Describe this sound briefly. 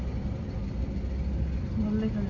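Street traffic: a low engine rumble throughout.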